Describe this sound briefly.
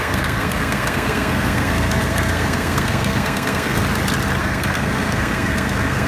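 Small gas engine running at a steady speed.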